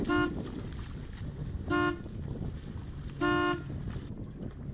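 Three short horn toots of the same steady pitch, evenly spaced about a second and a half apart, over a steady low noise.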